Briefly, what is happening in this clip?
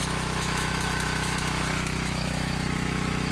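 Portable generator's Honda engine running steadily.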